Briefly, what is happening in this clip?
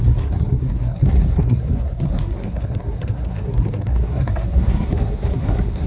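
A truck or SUV driving slowly over a rutted dirt track, heard from inside the cab.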